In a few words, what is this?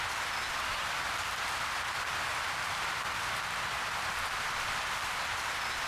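ambient noise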